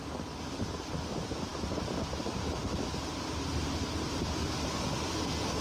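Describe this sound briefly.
Wind buffeting the microphone of a moving boat, a steady rush with constant flutter, over the wash of water along the hull.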